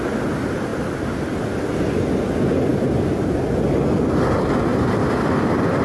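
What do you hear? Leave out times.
Sea waves rushing and wind buffeting the microphone aboard a small motor boat, with the boat's engine running underneath.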